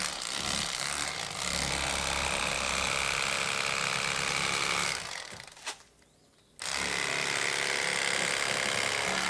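Corded electric fillet knife running, its reciprocating blades buzzing as they slice through a crappie. It shuts off a little past halfway, with a single click in the short pause, then starts up again.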